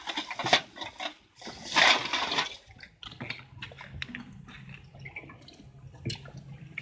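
Water splashing and sloshing in irregular bursts, the loudest about two seconds in, then a low steady hum from about three and a half seconds in.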